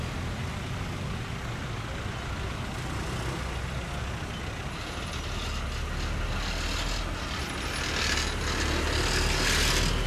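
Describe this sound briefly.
Jammed road traffic: heavy truck engines idling with a steady low rumble, motorbikes running close by, and several brief rushes of noise in between.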